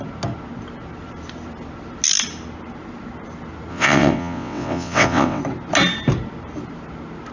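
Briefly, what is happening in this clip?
Grind-selector dial of a Grindmaster 890 coffee grinder being turned and handled by hand, giving scattered clicks and knocks.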